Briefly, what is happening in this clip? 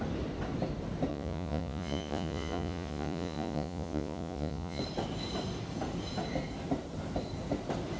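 R62A subway train pulling out and passing along the track: a steady heavy rumble with rapid clicks of the wheels over rail joints.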